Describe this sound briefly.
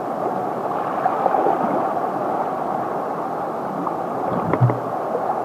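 Water gurgling and swishing along a sea kayak's hull as it glides through eddying water.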